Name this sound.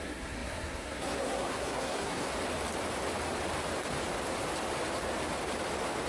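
stream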